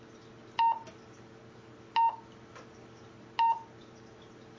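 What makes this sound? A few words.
radio key beep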